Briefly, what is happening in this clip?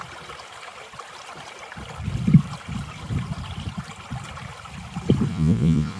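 Small creek trickling and gurgling over a shallow riffle among ice and stones.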